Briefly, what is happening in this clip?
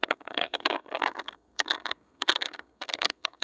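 An irregular run of short scraping, crackling rustles from handling noise as something rubs and knocks close to a handheld recording device's microphone.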